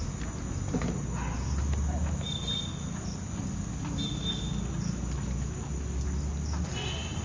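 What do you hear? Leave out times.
Steady high-pitched insect chorus trilling without a break.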